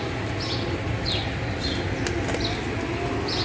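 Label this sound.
bird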